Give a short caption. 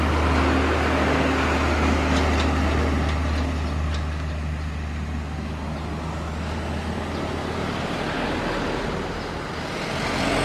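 Heavy diesel trucks driving past one after another with tyre noise: first a Hino 500 dump truck with a steady low engine hum.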